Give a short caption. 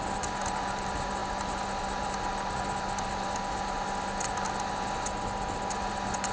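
Steady recording hiss with a constant low hum and a thin whine, dotted with faint scattered ticks. There is no distinct event, only the noise floor of the recording chain.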